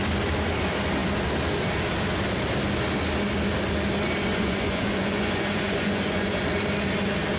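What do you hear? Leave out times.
Freight train of loaded covered hopper cars rolling steadily past, with a continuous noise of steel wheels on the rails.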